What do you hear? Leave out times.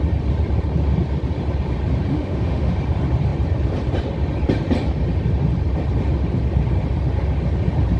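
A train running along the track, heard from inside a moving carriage: a steady low rumble with wheels clattering and clicking over the rails.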